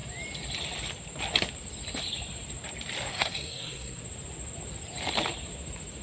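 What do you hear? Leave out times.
Forest insect drone, a steady high-pitched hum.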